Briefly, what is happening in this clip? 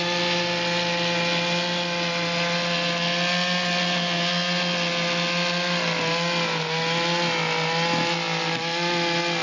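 Echo SRM-266T string trimmer's two-stroke engine, running on its newly replaced carburetor, held at high revs with the pitch wavering.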